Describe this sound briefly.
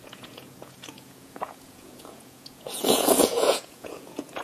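Close-miked chewing of saucy tteokbokki rice cakes.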